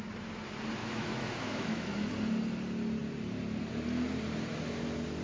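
An engine running steadily, its hum wavering a little in pitch.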